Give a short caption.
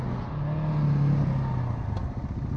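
Single-cylinder dirt bike engine revving up and down as the bike is ridden over a trail, with a few sharp knocks along the way.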